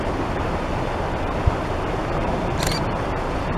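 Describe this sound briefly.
Steady rush of a shallow rocky river flowing over stones, with four faint sharp clicks scattered through.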